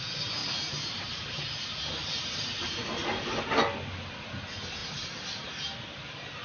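Steady hissing and sizzling of food cooking on a gas stove, with a brief clatter about three and a half seconds in.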